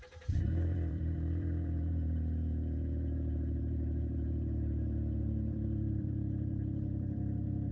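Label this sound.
car engine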